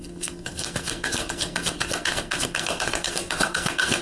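A deck of reading cards being shuffled by hand: a quick run of crisp card flicks, about eight a second, starting about half a second in.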